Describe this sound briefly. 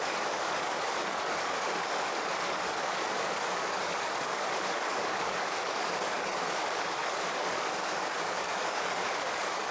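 Shallow stream running over and between rocks, a steady, even rush of water.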